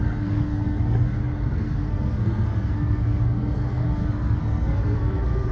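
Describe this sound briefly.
A steady low mechanical rumble with a steady hum.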